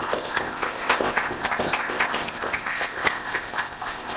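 Audience applauding: many hands clapping at once, fading a little toward the end.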